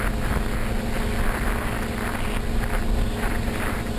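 Twin motors and propellers of a TwinStar RC airplane running at a steady pitch in flight, with wind noise on the microphone.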